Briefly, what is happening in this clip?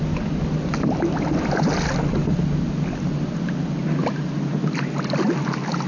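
Water lapping against a plastic fishing kayak's hull.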